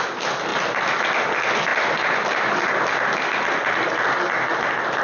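Audience applauding, many hands clapping at once; the applause sets in at the start and begins to die away near the end.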